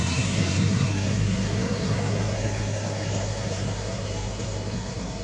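An engine running steadily: a low, even hum with a hiss over it.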